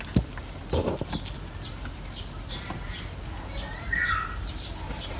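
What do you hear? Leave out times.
Eurasian red squirrel gnawing and chewing an apple slice: faint, quick nibbling crunches.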